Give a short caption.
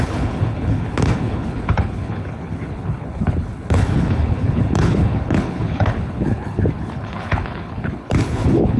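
Aerial fireworks shells bursting in an irregular barrage.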